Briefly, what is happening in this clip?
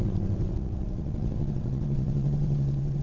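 Truck engine running at road speed, heard from inside the cab as a steady low drone.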